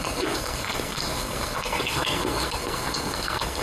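A person chewing a mouthful of crispy fried chicken close to the microphone: irregular crunches and wet mouth clicks, a few a second.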